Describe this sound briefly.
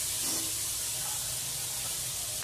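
Sardines and eggplant frying in a wok with a steady sizzling hiss.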